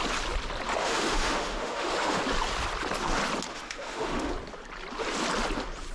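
Stream water rushing and splashing in several surges as a hooked trout is played toward the angler.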